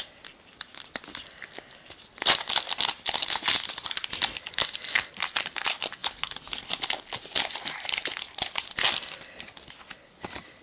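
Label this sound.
booster pack wrapper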